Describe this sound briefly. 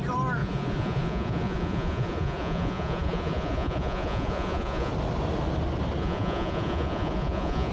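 Automatic car wash heard from inside the car's cabin.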